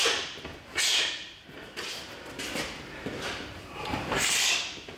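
A man's sharp hissing exhalations, one with each strike of a front kick and knee combination: two at the start about a second apart, then two more near the end.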